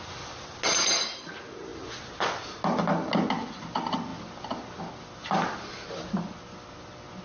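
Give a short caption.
Irregular clinks, taps and knocks of hand tools and metal hardware handled against a plywood caster stand.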